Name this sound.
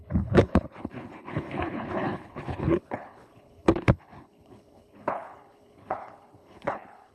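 handling noise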